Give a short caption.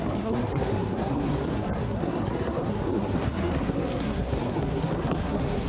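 Steady whir of a quadcopter drone's motors and propellers, picked up by its own onboard camera, with wind rushing over the microphone.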